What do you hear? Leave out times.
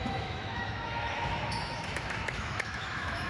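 Basketball game on a gym's hardwood court: a ball bouncing with scattered knocks and thuds, and faint voices calling in the background, all echoing in the large hall.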